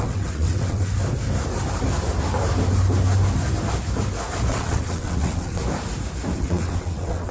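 Whiteboard eraser wiping across a whiteboard: a faint, steady rubbing.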